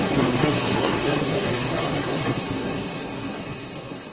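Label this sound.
steam locomotive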